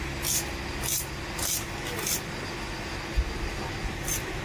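A hand-held knife slicing pieces off a small onion, a short crisp stroke about every half second, with a pause in the middle. A single low thump about three and a half seconds in, over a faint steady hum.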